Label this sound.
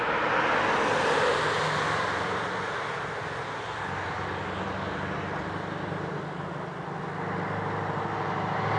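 truck engine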